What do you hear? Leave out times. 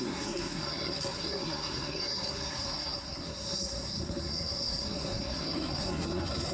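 Metrolink double-deck passenger coaches rolling past close by, their steel wheels rumbling on the rails with a steady high-pitched wheel squeal.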